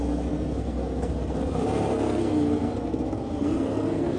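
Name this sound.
motorcycle engine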